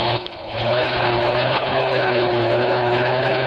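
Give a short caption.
Snowmobile engine running steadily under load, its pitch wavering a little.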